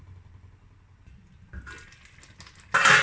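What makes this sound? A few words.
pot lid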